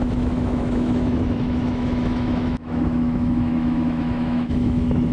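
Bass boat's outboard motor running at speed with a steady drone, under a rush of wind and water. The sound breaks off for an instant about two and a half seconds in, then carries on.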